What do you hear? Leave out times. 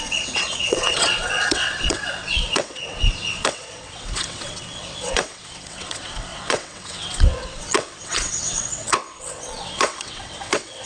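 Hammer blows chopping through a beef oxtail on a wooden chopping block.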